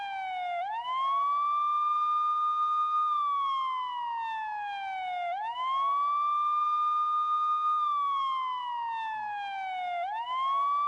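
US police car siren sounding the wail: the tone climbs quickly, holds high for about two seconds, then slides slowly down before climbing again, three times over, about every four and a half seconds.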